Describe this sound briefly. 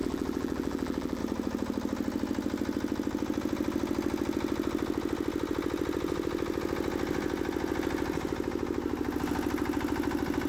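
Field Marshal 10 hp single-cylinder, air-cooled diesel engine of a 7.5 kVA generator set running steadily at constant speed, with an even, rapid beat.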